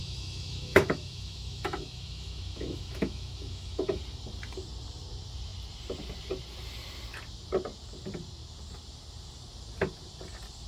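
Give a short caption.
Metal arm and clamps of a Strong Arm pottery tool knocking and clicking against the splash pan of a Bailey pottery wheel as they are fitted and adjusted: irregular sharp knocks.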